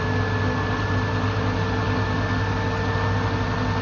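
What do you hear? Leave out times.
LG F13D9NC front-loader in its final spin.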